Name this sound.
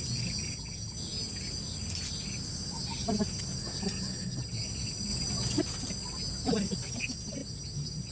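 insects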